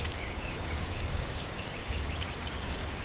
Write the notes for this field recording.
In the valley area, Bird call, Dog barking, traffic sound, Zoom H2n MS+XY